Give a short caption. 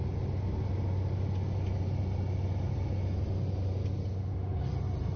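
Single-engine floatplane's engine and propeller droning steadily in flight, heard from inside the cabin.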